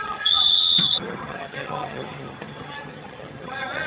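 A referee's whistle gives one short, steady blast of about three-quarters of a second, stopping play. A dull thump comes just as the blast ends.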